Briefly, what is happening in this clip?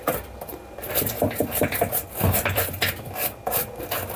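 A small wire-bristle brush scrubbing grime off the plastic floor of a top-loading washing machine tub.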